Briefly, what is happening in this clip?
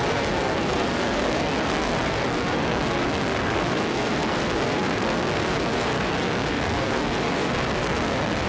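Bass boat running fast across open water: a loud, steady rush of wind on the microphone mixed with the outboard motor and water noise.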